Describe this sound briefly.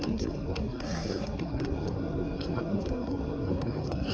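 Steady low rush of water and wind from a small boat out on the open sea, with scattered light clicks and crackles.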